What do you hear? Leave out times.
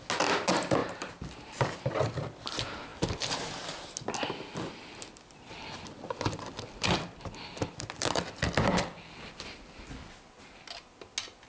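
Cardboard box being opened by hand: scattered knocks and clicks, with crinkling and short tearing sounds as the packing tape is cut with a knife and the flaps are handled.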